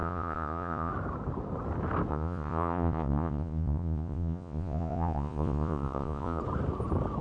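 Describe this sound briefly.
Vehicle driving on a dirt road.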